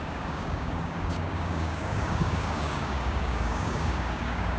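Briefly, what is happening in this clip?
Road traffic on a multi-lane road: a steady rumble of engines and tyres, with cars hissing past one after another.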